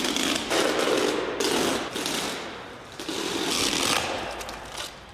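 Red masking tape being peeled up off an epoxy flake floor coating, a loud crackling rip that comes in several long pulls.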